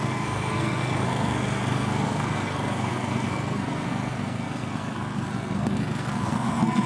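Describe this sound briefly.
Walk-behind greens reel mower's small petrol engine running steadily as it cuts a putting green.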